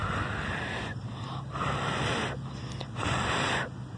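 A person blowing three puffs of breath, each a breathy rush of air lasting about a second.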